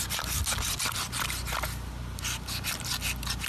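Knife cutting through a salmon behind the gills to take the head off: an irregular run of sharp clicks and crackles, with a short lull about one and a half seconds in.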